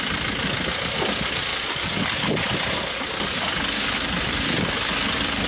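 Safari jeep driving over a rutted dirt track: steady engine and road noise, with one brief louder knock about two seconds in.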